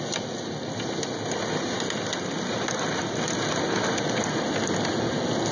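Steady rush of a heavy, wind-driven downpour, with sharp ticks of hailstones striking hard surfaces scattered throughout, several close together about one and a half seconds in.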